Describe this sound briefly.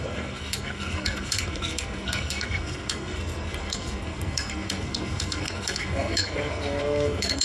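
Chicken and vegetables sizzling in a frying pan as they are turned with a spatula.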